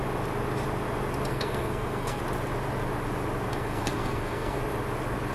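Steady low mechanical hum, even in level throughout, with a few faint ticks over it.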